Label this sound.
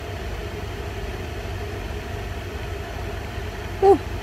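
background hum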